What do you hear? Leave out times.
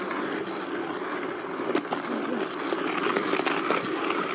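RipStik caster board wheels rolling on an asphalt road: a steady grinding rumble.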